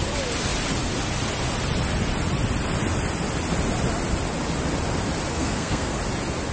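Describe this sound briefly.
Sea surf surging and breaking against a rock breakwater: a steady, even rush of water noise.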